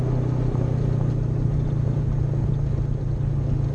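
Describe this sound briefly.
Polaris RZR side-by-side's engine droning steadily at cruising speed on a gravel road.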